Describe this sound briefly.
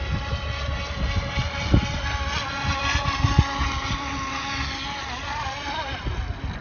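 Motor of a Great Wall Surf Motion radio-controlled surfer whining as it runs across the water, its pitch rising and falling as it speeds up and turns.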